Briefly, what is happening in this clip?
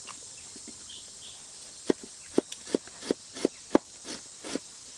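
Knife chopping on a wooden cutting board as galangal is sliced.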